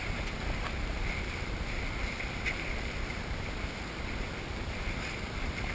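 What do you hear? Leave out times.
Steady outdoor rushing noise with a low rumble, like wind on the microphone, with scattered light clicks and rustles from walking through grass and brush carrying a VHF tracking antenna.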